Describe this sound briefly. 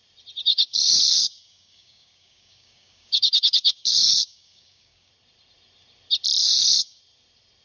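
Common redpolls calling: short bursts of rapid, chattering trills.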